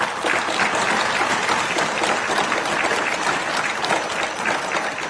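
A hall full of people applauding, a dense patter of many hands that starts suddenly and eases off near the end.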